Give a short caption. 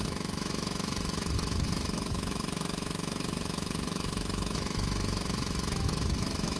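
Small outboard motor running steadily as it pushes a small boat along, heard from the bow.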